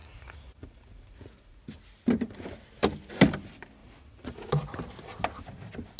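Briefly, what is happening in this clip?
Handling noise from a 12-inch Image Dynamics IDQ12 subwoofer being lifted and set into the cut-out of a carpeted rear deck shelf: scattered knocks, taps and rustling.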